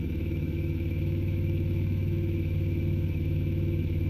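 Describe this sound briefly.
Honda Gorilla's small single-cylinder four-stroke engine idling while its carburetor's adjusting screw is turned with a screwdriver.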